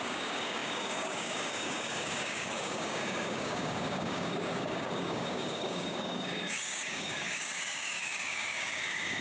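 K-36 narrow-gauge steam locomotive standing with steam hissing off: a steady rushing roar. About six and a half seconds in, the low part of the roar cuts off suddenly and a thinner, higher hiss is left.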